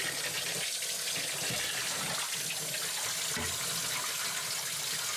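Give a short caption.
Tap running hard into a plastic utility sink, the stream splashing onto a plastic pet food bowl as it is scrubbed under the water. A few light knocks come as the bowl is handled.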